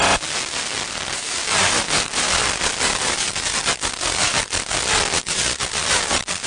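Very loud, harsh distorted noise, broken by many short dropouts; it follows a brief pitched sound at the start and cuts off near the end.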